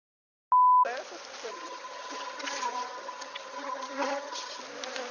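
Silence for almost a second, then a short, loud, steady single-pitch beep from a TV-static edit transition. After it, many honeybees buzz steadily around opened wooden hives.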